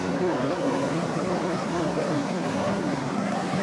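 Twin Cox 300 hp diesel outboards running steadily at cruising speed, about 28 knots, heard from on board over the rush of wind and water.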